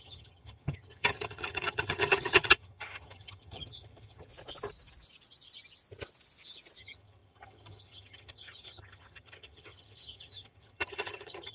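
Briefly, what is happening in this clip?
Hand ratchet clicking and a socket extension rattling against metal as the transmission sump bolts of a ZF 8HP70 gearbox are snugged up by hand, in short bursts of rapid clicks and squeaks with pauses between.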